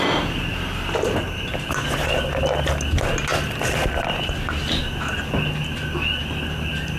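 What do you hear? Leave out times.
A spatula stirring and tossing shredded cabbage salad in a stainless-steel mixing bowl.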